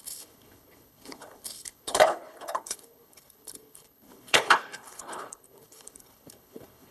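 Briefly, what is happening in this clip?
Irregular clicks, clinks and knocks of hand work while fitting an upper radiator hose, its clamp and plastic fittings.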